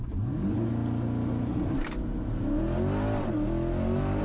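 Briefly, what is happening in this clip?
Twin-turbo pushrod V8 of a C8 Corvette accelerating hard at full throttle, its pitch climbing and dropping sharply at each upshift.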